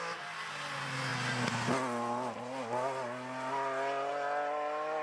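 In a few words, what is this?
race car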